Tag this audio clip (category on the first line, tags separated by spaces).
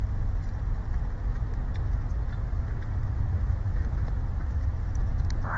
Soundscapes > Nature
soundscape phenological-recording